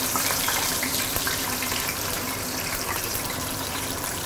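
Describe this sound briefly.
Hot oil sizzling steadily around small Indian mackerel (ikan kembung) shallow-frying in a stainless steel pan, with a few light clicks of a metal spoon against the pan as the fish are loosened to be flipped.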